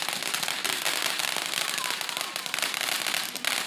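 Ground fountain firework spraying sparks, with a dense, rapid crackling of many small pops throughout.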